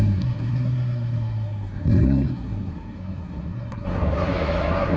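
A modified car engine idling, then blipped once about two seconds in: a quick rev up and straight back down. Near the end a different steady whine with a hiss starts abruptly.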